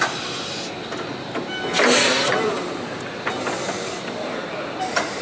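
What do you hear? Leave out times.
Forklift running while being manoeuvred, its drive and mast hydraulics giving a steady hiss with a faint whine that comes and goes, and a few sharp clunks and knocks.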